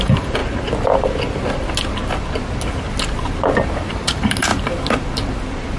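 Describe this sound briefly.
A person chewing and crunching food, with many sharp, crisp crunches and mouth clicks scattered irregularly through it, including bites into raw pea eggplants.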